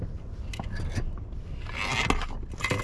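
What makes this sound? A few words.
fish handling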